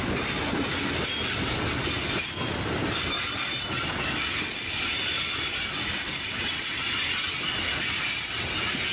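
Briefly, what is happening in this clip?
Freight train of covered hopper cars rolling past with a steady rumble of wheels on rail. High-pitched wheel squeal comes and goes, with scattered sharp clicks.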